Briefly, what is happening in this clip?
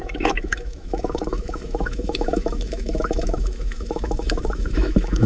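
Water gurgling and bubbling around an action camera held at and under the surface while a snorkeler swims, with a constant low rumble and a dense, rapid crackle of bubbles.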